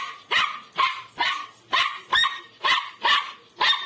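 Small white spitz-type dog barking in a steady run of short barks, about two a second.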